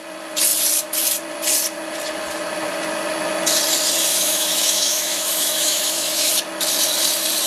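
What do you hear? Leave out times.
Sandpaper on a pad rubbing against a wooden workpiece spinning on a wood lathe: a hissing scrape that comes and goes as the pad touches and lifts, over the lathe's steady motor hum.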